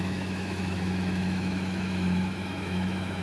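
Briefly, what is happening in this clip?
Kubota DC70 combine harvester's diesel engine running steadily as it works through the rice paddy, a constant low hum.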